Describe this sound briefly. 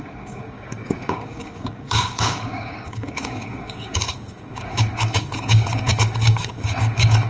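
Plastic clicks from a Poko Loko Sour Taffy candy dispenser being handled and worked.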